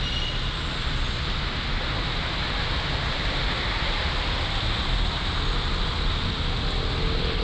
Sanmin Rd., Changhua City - In the Plaza
In the Plaza, Traffic sound, fountain